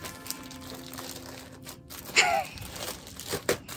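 Plastic-wrapped canvas panels being handled and shifted on a carpet: soft crinkling of the plastic wrap and a few light taps. About halfway through comes one short, sharp squeak with a falling pitch, the loudest sound here.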